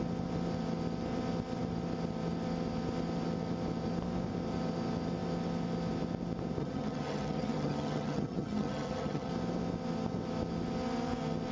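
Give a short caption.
Quadcopter drone in flight, its motors and propellers giving a loud, steady hum of several close tones, recorded by the drone's onboard camera.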